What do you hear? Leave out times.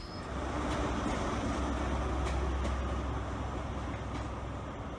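A multiple-unit train pulling away with a steady low rumble.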